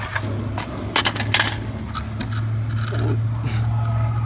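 Kick scooter pushed and ridden along asphalt: a steady low rolling hum, with a couple of sharp metallic clinks about a second in.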